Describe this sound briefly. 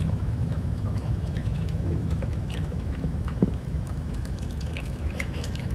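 A small dog chewing soft, deboned pork rib meat boiled for soup: faint, scattered chewing clicks.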